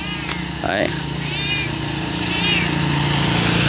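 A small engine running steadily nearby, its low hum slowly growing louder, with a few faint, short, high-pitched calls over it.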